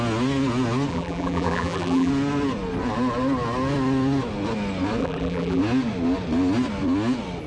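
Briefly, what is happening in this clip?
Sport ATV engine revving up and down continuously while ridden hard in a race, its pitch rising and falling again and again with the throttle.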